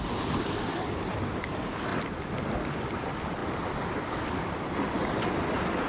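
Waves washing in and wind blowing across the microphone, a steady rush of noise with a couple of faint clicks about two seconds in.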